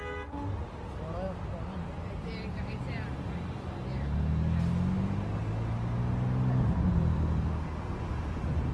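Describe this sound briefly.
Car horns honking in moving traffic.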